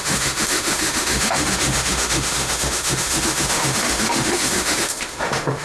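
A baby wipe rubbed vigorously back and forth across a stencil on a paper towel to clean the paint off it: quick, even scrubbing strokes that thin out to a few separate wipes near the end.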